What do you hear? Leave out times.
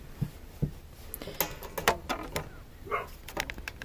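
Small clicks and taps of cross-stitch materials being handled at close range: a few soft knocks.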